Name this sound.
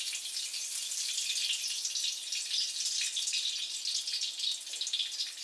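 frying oil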